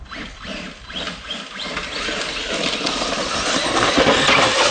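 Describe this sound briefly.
Electric RC truck running off-road.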